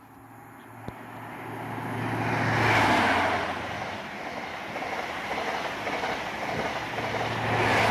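InterCity 125 HST, Class 43 diesel power cars with Mark 3 coaches, passing at speed: a low diesel hum and rushing wheel-on-rail noise build up, peak as the leading power car goes by, hold steady while the coaches rush past, and peak again near the end as the rear power car passes.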